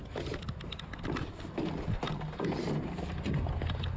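Footsteps and knocks on playground equipment: shoes landing irregularly on perforated coated-metal decks, about one or two a second, over a low rumble.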